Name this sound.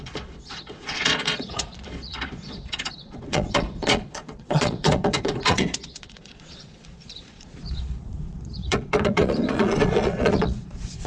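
ratchet wrench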